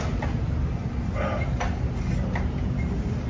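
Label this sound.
socket wrench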